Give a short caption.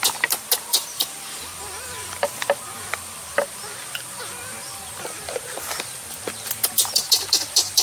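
Sharp taps and clicks of a plastic scoop against a formula tin and glass feeding bottle as powdered baby formula is spooned out and the bottle is handled.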